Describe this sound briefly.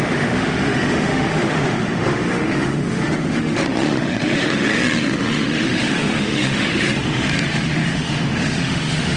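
Racing ATV quad engines running hard, several at once, with the engine note rising and falling as the riders work the throttle and shift.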